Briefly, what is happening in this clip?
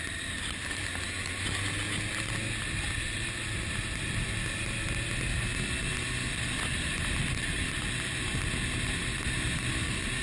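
2001 Kawasaki ZX-6R's inline-four engine running at low speed, with light throttle blips that rise and fall in pitch.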